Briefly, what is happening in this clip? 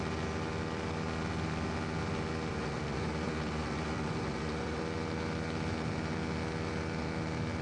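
A light aircraft's piston engine and propeller running steadily at constant power in flight.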